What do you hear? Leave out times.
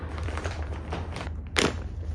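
Clear plastic poly bags crinkling and crackling as new cotton T-shirts are handled and slid out of them, in irregular bursts.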